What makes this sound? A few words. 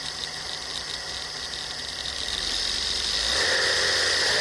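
dragster engine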